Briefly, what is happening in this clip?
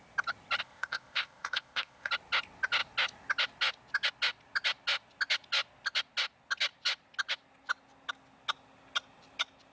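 Red-legged partridge decoy calling from its cage.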